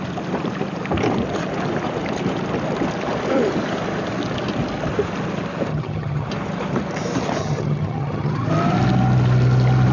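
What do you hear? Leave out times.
Wind and water noise from a small boat on open water, a steady rushing hiss.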